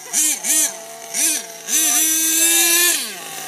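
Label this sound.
RC car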